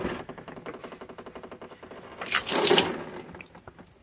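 Green coolant draining from the opened radiator drain plug of a Nissan 350Z and splashing into a catch bucket, with a louder rush of liquid about two and a half seconds in.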